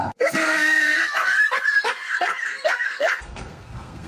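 A person laughing in a quick run of short pulses, about three a second, that stops abruptly shortly before the end.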